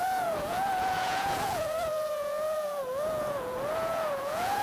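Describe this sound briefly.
A 6S freestyle FPV quadcopter's 1800KV brushless motors and propellers whine, the pitch rising and falling with the throttle, under a low wind rumble.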